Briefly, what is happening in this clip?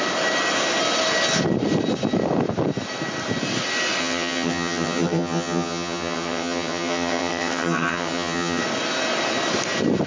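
Jet airliner engines running with a steady whine.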